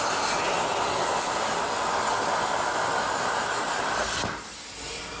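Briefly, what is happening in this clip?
Plasma cutter arc hissing steadily as the torch of a CrossFire XR CNC plasma table cuts steel plate.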